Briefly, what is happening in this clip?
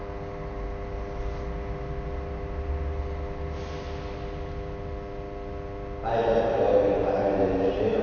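A steady hum of several held tones, unchanging throughout, with a low rumble underneath.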